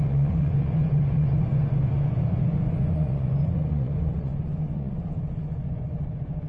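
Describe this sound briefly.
Scania L94UB bus's 9-litre five-cylinder diesel engine running under way, heard from inside the bus. Its pitch rises and falls a few times as the bus pulls up through the gears and eases off.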